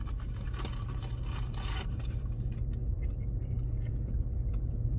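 A person chewing a mouthful of fried chicken nugget close to the microphone: soft, irregular crunching and wet mouth sounds, busiest in the first couple of seconds. A low steady hum runs underneath.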